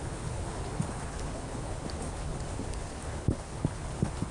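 Steady rain falling, with scattered single drops landing close by as sharp taps, the loudest about three and a half seconds in.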